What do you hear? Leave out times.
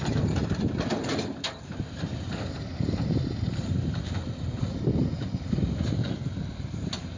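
JCB 3DX backhoe loader's diesel engine running steadily under load as the backhoe arm digs soil.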